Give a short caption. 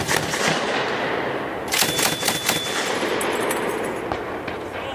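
Mk 19 40 mm belt-fed automatic grenade launcher firing several short bursts of a few rounds each, the rounds coming in quick succession.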